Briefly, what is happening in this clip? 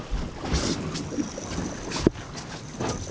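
Wind and choppy sea water around a fishing boat at the stern.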